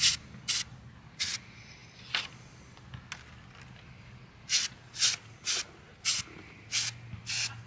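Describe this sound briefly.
Aerosol spray-paint can sprayed in short bursts through a paper camouflage stencil onto a rifle: two runs of about seven quick hisses each, with a pause between them.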